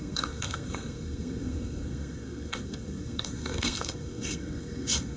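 A few small clicks and taps of a Visconti fountain pen being handled, the loudest a single sharp click about three and a half seconds in as the cap is put back on over the nib.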